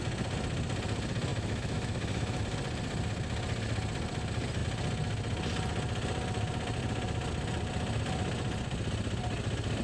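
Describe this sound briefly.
Auto-rickshaw engine running under way, heard from inside the open cab: a steady low drone at an even level throughout.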